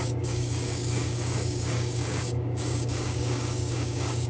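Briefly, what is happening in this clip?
Spray gun hissing as it lays 2K urethane clearcoat onto a painted diecast car body in repeated passes, the hiss broken by many short pauses between passes.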